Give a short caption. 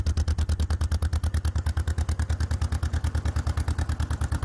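1954 John Deere 40's two-cylinder engine idling steadily while warming up from a cold start, with an even, rapid exhaust beat from its upright muffler stack.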